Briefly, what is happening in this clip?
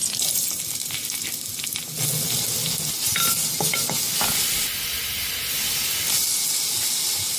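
Oil sizzling in a clay pot as cumin seeds fry, with clicks of a spoon stirring.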